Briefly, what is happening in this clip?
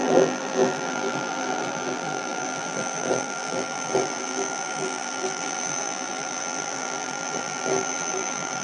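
Milling machine with a gear cutter taking a pass through a gear blank held in a dividing head.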